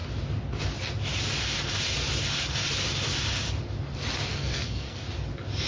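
Paper fast-food packaging rustling and rubbing as it is handled, one stretch of a couple of seconds and a shorter rustle near the end.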